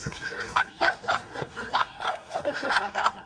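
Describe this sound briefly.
Men laughing and chuckling in short bursts, with some talk mixed in.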